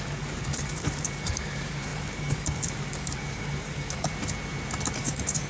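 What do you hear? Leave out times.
Computer keyboard being typed on: sharp keystroke clicks in irregular short runs with pauses between, over a steady low hum.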